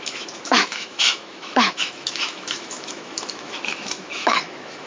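A white Pomeranian whining in three short cries that fall in pitch, begging for a treat, with faint clicks between the cries.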